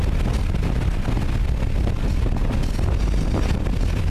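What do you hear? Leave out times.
A 2000 Toyota Solara's engine and road noise, heard from inside the cabin while it is driven hard around a racetrack. The sound is a steady, heavy low rumble, recorded so loud that it is distorted, with no clear engine pitch.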